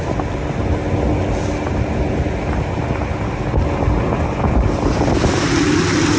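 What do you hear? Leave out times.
Small aluminium fishing boat running under way: its engine runs steadily under the rush of its wake and bow wave, with wind on the microphone.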